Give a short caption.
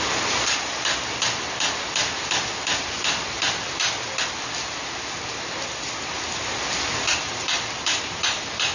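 Hammer striking a chisel held in a three-phase motor stator, cutting off the burnt copper winding.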